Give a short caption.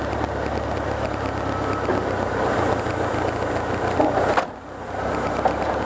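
Lancia Delta rally car driving slowly, its engine running steadily, heard from inside the cabin.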